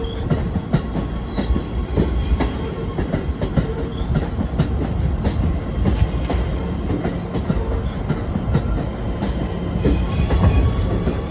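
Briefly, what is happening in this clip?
Kawasaki R211A subway train pulling into a station and rolling slowly along the platform.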